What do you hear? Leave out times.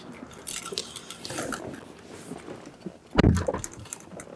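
Rustling, clicks and knocks of people climbing in and settling into the seats of a Lamborghini Huracán EVO's cabin.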